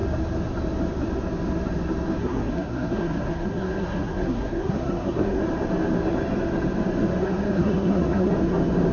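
A freight train of boxcars, tank cars and covered hoppers rolls past a crossing with a steady rumble of wheels on rail, heard from inside a stopped car. It grows a little louder near the end.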